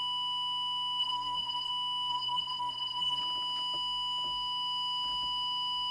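A steady single-pitch audio test tone, held without a break. It is the signal used to modulate the CB transmitter while its FM deviation is checked and set. A few faint low murmurs or handling noises come through it around the middle.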